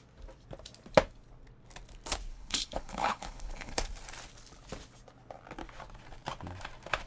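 Plastic shrink wrap being torn and crinkled off a sealed trading-card box, in irregular crackles, with one sharp click about half a second in.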